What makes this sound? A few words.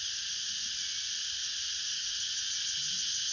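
insects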